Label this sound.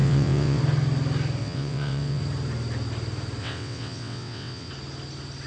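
vehicle engine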